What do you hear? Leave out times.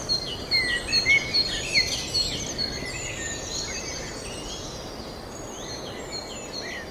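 Outdoor ambience: many small birds chirping over a steady hiss of background noise.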